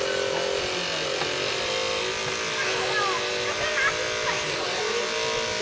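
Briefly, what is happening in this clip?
Small electric drive motor of a radio-controlled model boat running with a steady buzzing whine.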